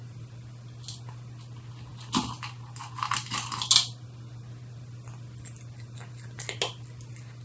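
A cat chewing and crunching food, in a cluster of crisp crunches about two to four seconds in and a brief one near the end, over a faint steady low hum.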